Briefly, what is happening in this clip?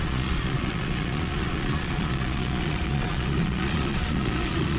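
Two-section VL11.8 electric locomotive hauling a passenger train slowly out of the station: a steady hum from its motors and fans over wheel and rail rumble.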